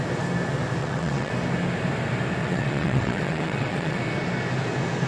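Steady low drone of a ship's machinery heard on deck, an even hum with no change.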